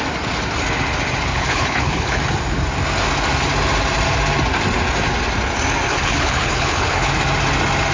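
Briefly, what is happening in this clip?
Iveco Acco side-loader garbage truck's diesel engine running as it pulls up and moves off.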